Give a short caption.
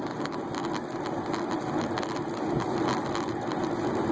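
Bicycle rolling on an asphalt road, picked up by a phone mounted on the handlebars: a steady rushing noise with many faint, irregular clicks and rattles.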